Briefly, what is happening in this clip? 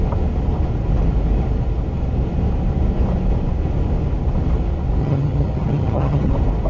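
A vehicle driving slowly over a rough dirt and gravel track, heard from a dash camera inside the cab: a steady low rumble of engine and tyres.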